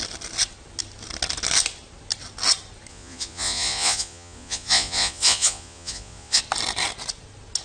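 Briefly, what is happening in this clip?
Y-shaped vegetable peeler shaving curls off a hard bar of soap: a run of short, mostly high-pitched scraping strokes at an uneven pace.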